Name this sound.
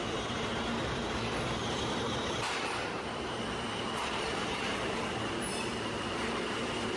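subway train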